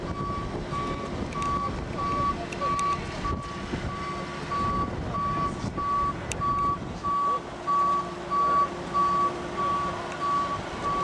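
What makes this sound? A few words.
forklift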